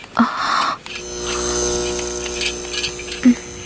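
A faint steady hum of several held tones that swells and fades, preceded by a brief hiss about half a second in and broken by a soft knock near the end.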